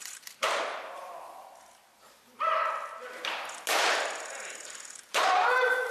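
Baseballs smacking into catchers' mitts in a bullpen, several sharp, echoing pops every second or two, the loudest about three and a half seconds in. Short shouted calls are mixed in between them.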